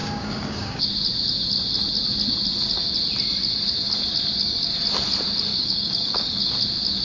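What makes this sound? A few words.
insects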